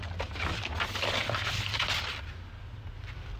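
Rustling, clicks and light knocks of someone moving about inside a van cab and handling the phone, over a steady low rumble; the sharpest knock comes a little past halfway.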